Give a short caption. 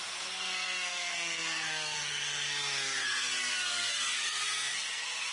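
Corded angle grinder with a metal cutting blade cutting through a van's sheet-metal roof: a continuous loud whine and grinding.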